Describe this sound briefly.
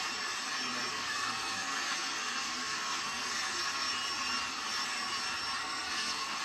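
Metal lathe running with a bladed forage harvester rotor spinning in its chuck: a steady whirring with a faint high whine.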